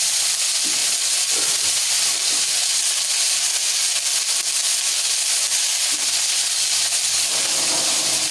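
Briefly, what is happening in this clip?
Yardlong beans sizzling steadily as they stir-fry in a metal wok, with a slotted metal spatula scraping and knocking against the pan as they are tossed.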